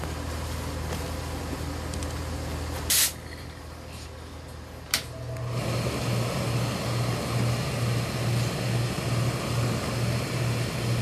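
Tailor's pressing equipment starts up: after two sharp clicks, a steady fan-like hum with a pulsing low drone sets in about five and a half seconds in, as a hanging steam iron is pressed onto the coat lining.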